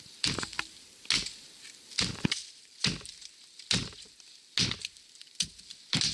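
Wetterlings Bushman axe chopping into the base of a thin standing tree to fell it: about eight sharp strikes into the wood, evenly paced at a little under one a second.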